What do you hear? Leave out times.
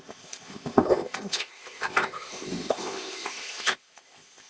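Small kindling fire of feather sticks and tinder catching in a stone fire pit.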